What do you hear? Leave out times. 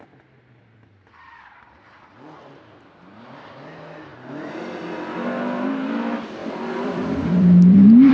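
Rally car engines at full throttle.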